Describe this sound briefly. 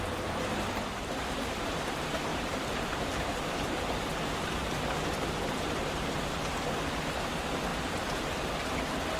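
Steady rain falling on leafy trees.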